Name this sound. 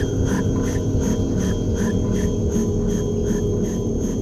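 guitar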